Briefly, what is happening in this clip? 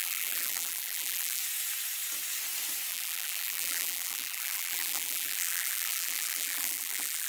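Chicken pieces frying in oil and tomato-onion masala in a wok, stirred with a metal spatula. A few spatula knocks come first.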